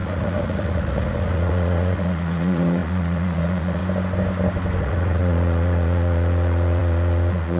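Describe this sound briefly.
Car engine pulling through the gears.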